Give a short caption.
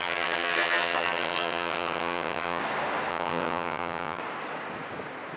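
Road traffic passing over a bridge.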